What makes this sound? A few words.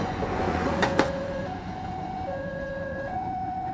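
crossing alarm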